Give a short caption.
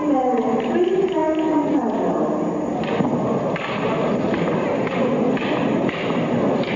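Sharp clacks, many in quick succession, as a long staff and a three-section staff strike each other in a sparring duel, over steady crowd noise in a large arena hall.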